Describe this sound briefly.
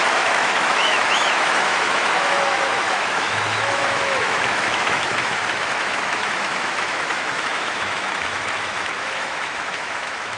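Crowd applause.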